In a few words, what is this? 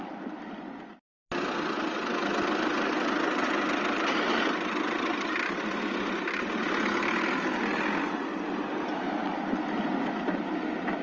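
motor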